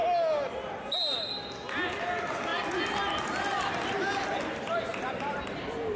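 A short, loud, high whistle blast about half a second in, signalling the end of the sudden-victory period. It is heard over shouting from the crowd and coaches in a gym.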